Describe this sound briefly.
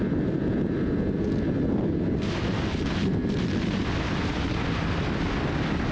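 Sport motorcycle riding at speed.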